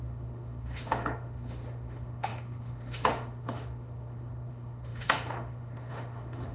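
Bypass pruning shears snipping through pothos vine stems: several sharp clicks at irregular intervals as stem sections are cut off. A steady low hum runs underneath.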